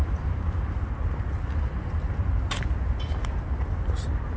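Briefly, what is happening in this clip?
Wind rumbling on a handheld smartphone's microphone outdoors, steady and low, with a few faint scattered clicks.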